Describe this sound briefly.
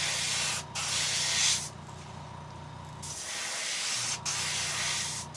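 Airbrush spraying paint onto crankbait lures: a steady hiss of air and paint in long passes, cut off briefly again and again as the trigger is let go.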